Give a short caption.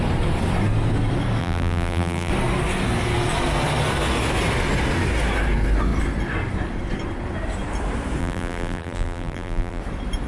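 Road traffic driving past.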